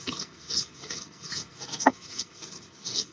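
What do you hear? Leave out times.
Steel golok (machete) blade being sharpened on a whetstone.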